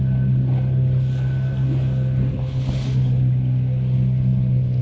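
Small wooden tour boat's engine running steadily under way, a low hum, with a brief rushing hiss swelling about three seconds in.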